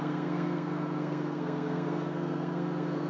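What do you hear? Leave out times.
Paramotor engine and propeller running steadily in flight, the engine note shifting a few times.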